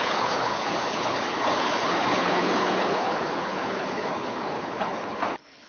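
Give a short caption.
ScotRail Class 170 Turbostar diesel multiple unit approaching and running along the platform past the camera.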